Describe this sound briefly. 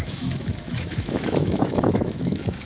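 Bicycle rolling over the crunchy playa surface.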